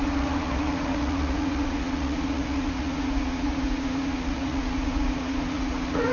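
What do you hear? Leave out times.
A steady, even hum at one pitch runs under everything.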